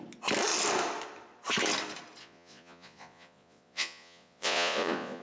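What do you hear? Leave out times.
Pneumatic impact wrench undoing the front brake caliper and hub bolts. It fires in several short bursts that each wind down.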